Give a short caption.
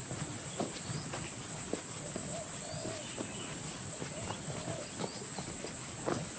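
Loud, steady, high-pitched chorus of insects droning without a break, with scattered short knocks.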